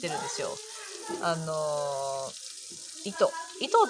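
A woman speaking, with one drawn-out, level-pitched hesitation sound held for about a second in the middle, over a faint steady hiss.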